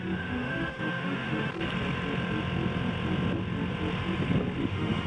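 Boat engine running steadily while under way, a constant drone with a wash of wind and water noise over it.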